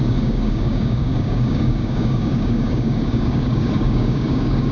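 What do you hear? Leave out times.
Steady in-cockpit drone of a MiG-29 fighter in flight: its twin RD-33 turbofan engines and rushing air.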